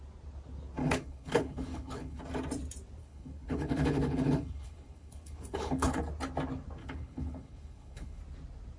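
Pencil scratching on the wooden edge of a chest panel in a series of short marking strokes, one longer stroke in the middle, over a faint low hum.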